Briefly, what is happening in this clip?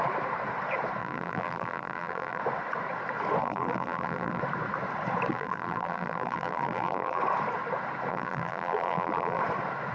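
Shallow water lapping and gurgling at the water's edge, heard by a submerged camera.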